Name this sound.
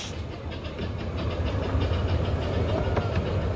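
steam train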